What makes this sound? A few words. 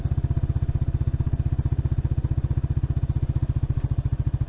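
motorcycle engine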